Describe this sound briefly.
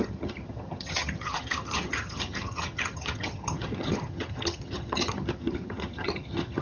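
Close-miked chewing and biting of a crispy hash brown patty topped with melted stretchy cheese: irregular crunches and wet mouth clicks throughout.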